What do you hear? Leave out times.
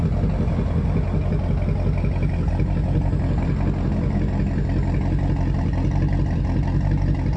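Volvo Penta 5.7 GXi gasoline V8 marine engine running on a test stand on its first start after a rebuild with new pistons, bearings and valves. It runs steadily.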